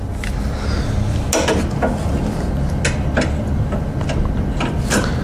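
Scattered light metallic clicks and taps of a socket and extension being fitted to a bolt with a cordless impact, over a low rumble; at the very end the impact starts running.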